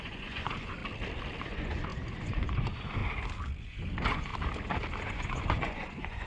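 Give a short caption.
Mountain bike riding fast down a dirt trail: wind rushing over the camera's microphone and tyres rolling over dirt and loose gravel, with scattered sharp knocks and rattles as the bike hits bumps and stones.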